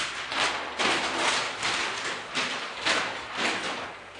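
Chalk writing on a blackboard: a run of short scratchy strokes, several a second.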